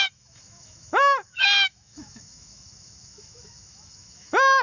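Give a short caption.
Red-tailed black cockatoo calling.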